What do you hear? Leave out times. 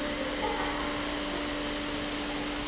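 Steady hiss with a constant low hum from a freight train standing at the platform with its signal at green, about to pull away.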